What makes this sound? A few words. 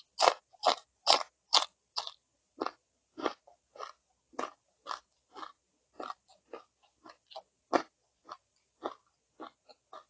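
chewing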